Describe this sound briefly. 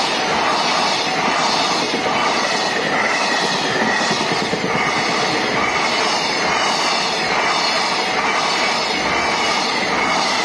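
Freight train hauled by an EF65 electric locomotive rolling past, its wheels clicking in an even rhythm over the rail joints.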